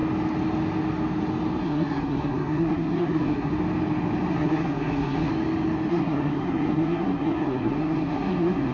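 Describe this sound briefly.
A vehicle engine revving.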